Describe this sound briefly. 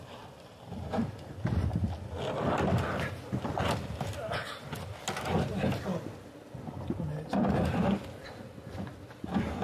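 Freshly sawn white pine slabs being handled and set down.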